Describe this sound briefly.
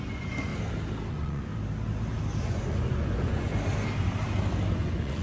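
A vehicle engine running with a steady low hum.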